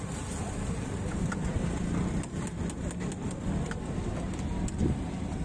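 Egg frying on a flat-top griddle with a steady sizzle, and metal clinks as a spoon scrapes a steel bowl, a cluster of them in the middle. Beneath it a steady low mechanical hum.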